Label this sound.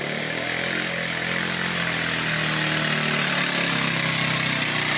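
engine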